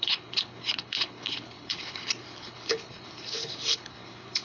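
Light, irregular clicks and taps of hands handling small craft items: the cap being pulled off a fine-tip liquid glue bottle and small cardstock frame pieces being picked up off a grid mat.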